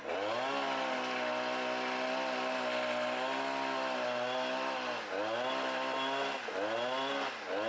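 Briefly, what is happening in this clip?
Two-stroke chainsaw revving in short bursts.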